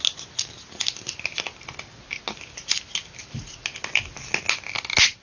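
Small plastic toy slide pieces being handled and fitted together, with scattered light clicks and taps and one sharper click about five seconds in.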